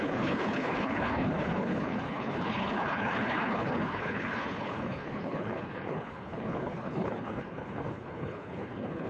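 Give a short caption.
Twin jet engines of an Airbus A320 at takeoff power during its takeoff roll.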